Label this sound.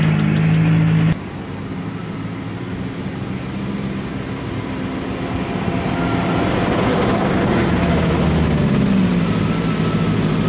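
4WD vehicle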